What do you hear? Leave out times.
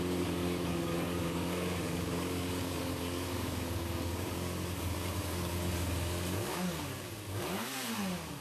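Yamaha Diversion 600's air-cooled inline-four engine idling steadily, with quick blips of the throttle that rise and fall in pitch.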